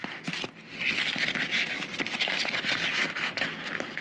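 Clear plastic packaging crinkling and crackling irregularly as it is handled and pulled open to get at a metal nail file.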